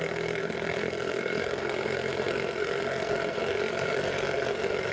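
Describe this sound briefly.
Small pulse motor running at speed.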